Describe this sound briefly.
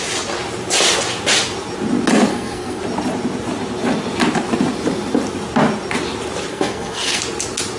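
Hands fitting and pressing the plastic side cover of a Predator 2000 inverter generator into place: irregular clicks, taps and knocks of plastic as its tabs and buttons are pushed into their slots and grommets.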